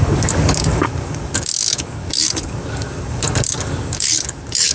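Socket ratchet wrench clicking in short bursts, one or two a second, as it tightens the bolt on a new battery cable terminal clamp.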